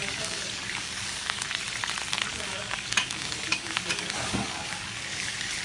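Steak frying in a pan of melted butter with herbs, sizzling steadily with many small crackles. Two louder knocks sound, just after the start and near four and a half seconds in.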